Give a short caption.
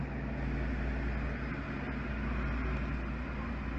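Steady low hum and hiss of background noise with no distinct events.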